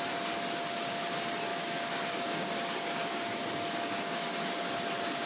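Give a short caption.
Steady hiss of background recording noise with a constant steady tone running through it; no pouring or other distinct sound stands out.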